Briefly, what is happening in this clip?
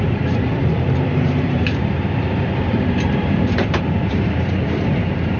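Claas Arion 650 tractor's six-cylinder diesel running steadily under load while compacting silage, heard from inside the cab, with occasional faint clicks and rattles.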